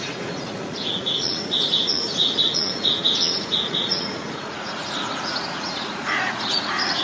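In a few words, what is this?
bird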